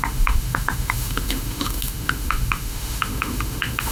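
A quick, irregular run of soft, close-miked clicks, about four a second.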